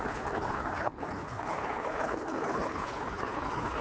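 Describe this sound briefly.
Steady rumble of wind buffeting a bike-mounted action camera's microphone, mixed with fat-bike tyres rolling over gravel and dirt at speed.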